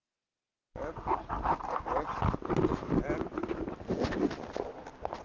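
After about a second of dead silence the sound cuts in: a person's voice making short non-word sounds, mixed with irregular knocks and handling noise.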